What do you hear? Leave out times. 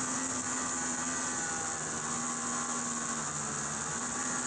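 Yamaha R1 superbike's inline-four engine at racing speed, heard from a camera on the bike.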